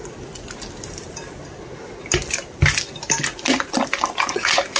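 Sticky partly-activated clear-glue slime being stirred with a stirring stick in a glass bowl: quiet at first, then irregular wet squelches and clicks from about two seconds in, with a couple of low knocks as the bowl shifts.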